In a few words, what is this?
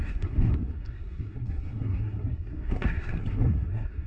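kayak paddle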